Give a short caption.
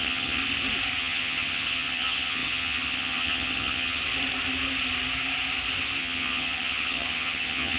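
Steady forest background: an even, high-pitched hiss with a faint low hum beneath it, unchanging throughout.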